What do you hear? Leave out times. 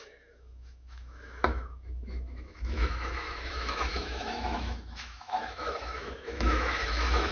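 A hand tool scraping and shaving wood along the barrel channel of a wooden rifle stock, in uneven runs of strokes with short pauses between them.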